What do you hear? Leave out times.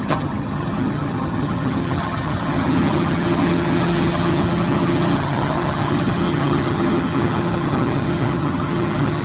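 JCB 3DX backhoe loader's diesel engine running as the machine drives and works the loader bucket on loose soil.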